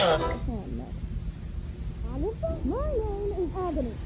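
Ice rattling in a metal cocktail shaker, cut off suddenly just after the start. Then faint, high-pitched, voice-like sounds whose pitch glides up and down, mostly in the second half.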